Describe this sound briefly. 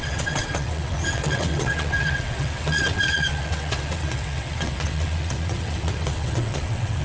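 Miniature park train rolling along its track, heard from an open passenger car.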